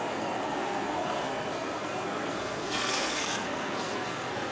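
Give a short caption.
Steady engine drone and water wash from a small harbour boat, heard on board as it moves along the waterfront.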